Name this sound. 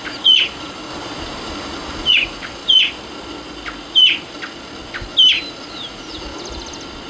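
tinamou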